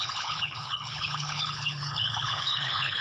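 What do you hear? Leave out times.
Many small birds chirping over a steady rush of running water.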